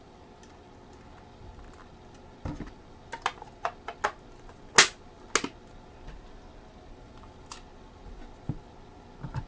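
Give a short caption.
Irregular plastic clicks and knocks from handling the white plastic casing of a nebulizer compressor as it is worked on by hand, with a few sharper snaps among lighter taps.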